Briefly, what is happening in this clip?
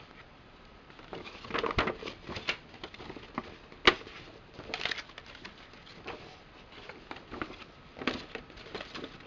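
CD packaging handled by hand on a wooden table: glossy paper inserts and card sleeves rustling, with light taps and clicks as pieces are picked up and set down.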